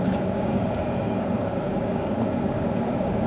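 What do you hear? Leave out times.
Steady engine and road noise of a car driving on wet pavement, heard from inside the cabin.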